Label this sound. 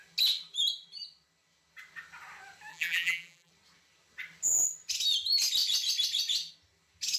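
magpie-robin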